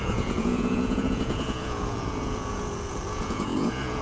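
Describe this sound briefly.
Yamaha YZ250 two-stroke dirt bike engine being ridden along a trail, its note rising and falling again and again as the throttle is opened and closed, with a steady low rumble of wind and riding noise underneath.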